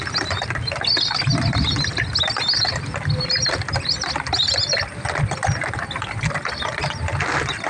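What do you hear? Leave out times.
Wind rumbling on the microphone, with faint, repeated high bird calls and many scattered light clicks.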